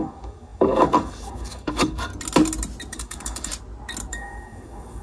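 Sharp plastic clicks and knocks as a PL-S compact fluorescent bulb's pin base is pushed and seated into its lamp socket, several in quick succession. About three and a half seconds in come two more clicks, then a faint high steady whine.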